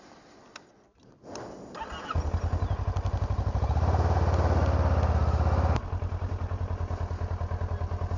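Kawasaki Ninja 650R's parallel-twin engine running as the bike rides along a gravel road, a low, even pulsing that comes in about two seconds in. It is loudest in the middle and steps down suddenly about six seconds in.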